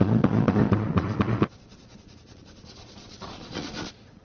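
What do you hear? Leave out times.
A steel blade scraping packed, crumbly casting sand level with the top of a small metal moulding flask: a light knock.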